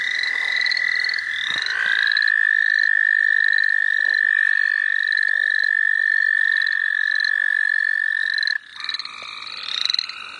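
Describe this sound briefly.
A chorus of frogs calling.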